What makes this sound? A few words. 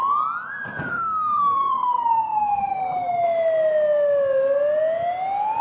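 siren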